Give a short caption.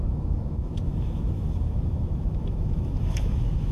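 Steady low rumble of wind and moving river water around a boat, with a few faint clicks and short stretches of higher hiss.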